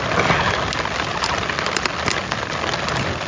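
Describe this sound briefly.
Knife cutting and scraping at a singed goat head: irregular crackling scratches and clicks as the blade works over charred skin and the jawbone.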